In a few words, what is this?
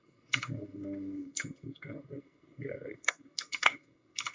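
keyboard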